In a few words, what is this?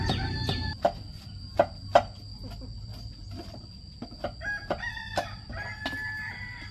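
rooster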